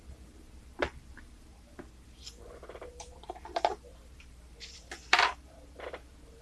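Handling noises: a multimeter's test leads being pulled off the terminals in a plastic tub's lid, with scattered clicks and rustles of the probes and wires against the plastic, the loudest about three and a half and five seconds in. A low steady hum runs beneath.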